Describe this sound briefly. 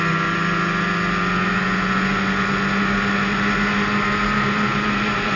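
Snowmobile engine running at trail-cruising speed, close up from the sled itself.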